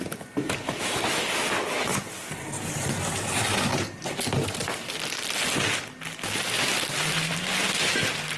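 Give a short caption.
Packaging handled during an unboxing: dense rustling and crinkling of plastic wrap and cardboard.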